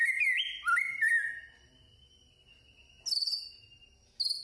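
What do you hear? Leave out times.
White-rumped shama (murai batu) singing loudly.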